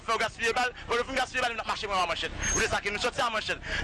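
A person speaking rapidly and continuously in an outdoor recording.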